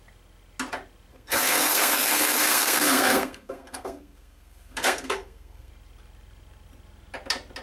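Cordless power ratchet running for about two seconds as it drives a bolt, with a short burst of the motor before and another after, and a few sharp clicks near the end.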